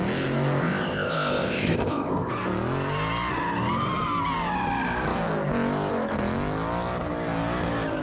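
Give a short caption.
A car doing donuts.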